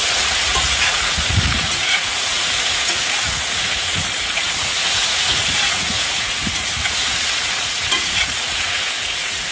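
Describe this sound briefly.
Diced potatoes sizzling steadily in hot fat in a cast-iron kazan, stirred and turned with a metal spatula, with a few soft knocks against the pot.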